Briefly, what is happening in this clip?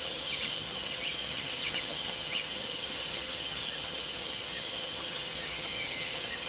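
Amazon rainforest insect chorus: a dense, steady high shrill over a steady low tone.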